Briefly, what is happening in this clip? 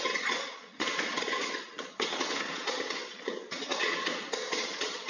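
Metal spoon stirring, scraping and clattering against the inside of a metal pot in rapid, uneven strokes.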